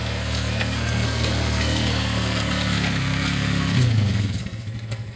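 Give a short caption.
ATV engine idling steadily.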